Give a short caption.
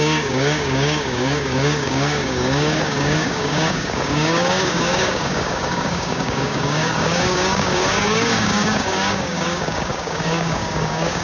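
A 1999 Arctic Cat ZR 500 snowmobile's rebuilt two-stroke twin engine under way, its pitch rising and falling with the throttle.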